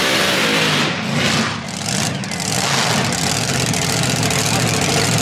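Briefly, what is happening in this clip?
Tractor-pull engines running in the distance, their pitch slowly rising and falling, under general track noise.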